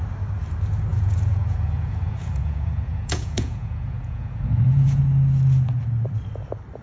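A bow shot: a sharp snap of the string about three seconds in, then the arrow striking the target a fraction of a second later. A low steady hum runs underneath and grows louder for a second or two after the shot.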